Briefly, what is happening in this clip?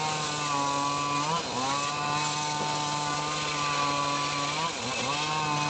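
Homemade engine-driven circular sawmill ripping mahogany planks. The motor runs steadily.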